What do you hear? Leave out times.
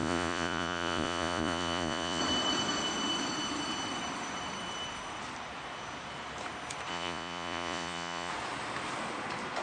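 Three-section 71-931M Vityaz-M low-floor tram approaching and passing close by.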